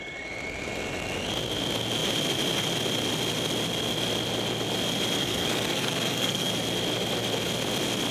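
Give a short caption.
Engine and propeller of a ski-equipped light aircraft.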